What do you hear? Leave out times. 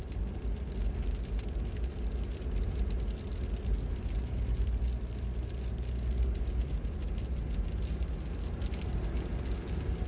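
A car driving at steady speed: a continuous low rumble of road and engine noise.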